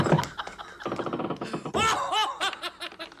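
A man laughing heartily, in quick 'ha-ha-ha' pulses that rise into high, stretched-out whoops about one and a half seconds in.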